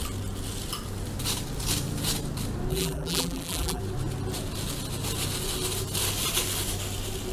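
Metal spoon stirring and scraping in a ceramic bowl of liquid chili-garlic dipping sauce: a run of quick clinks and scrapes in the first half, then a short scratchy noise near the end, over a steady low hum.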